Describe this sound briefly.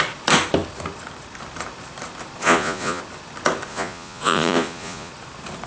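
Scattered sharp clicks and taps.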